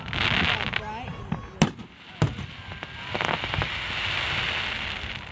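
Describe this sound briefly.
Aerial fireworks shells bursting overhead: about ten sharp booms at uneven intervals, with stretches of crackling and hissing between them.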